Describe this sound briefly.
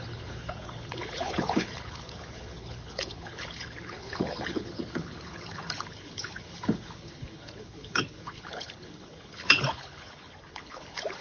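Canoe paddle strokes in calm water: quiet dips and trickling drips from the blade.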